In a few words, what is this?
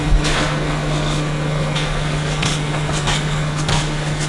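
footsteps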